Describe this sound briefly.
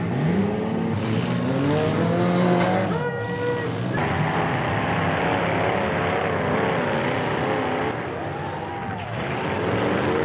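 Demolition derby cars' engines revving hard and rising and falling in pitch, broken by sudden crunching metal collisions between the cars. The sound changes abruptly several times as it jumps between heats.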